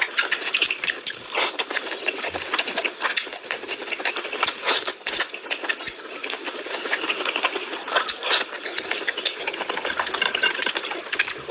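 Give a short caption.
Close-miked chewing and lip-smacking of a person eating rice and mutton curry by hand: a dense, continuous run of fast, irregular clicks.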